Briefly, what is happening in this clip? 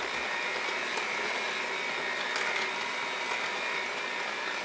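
Cuisinart seven-speed electric hand mixer running steadily with a high whine, its beaters whisking cake batter in a glass bowl.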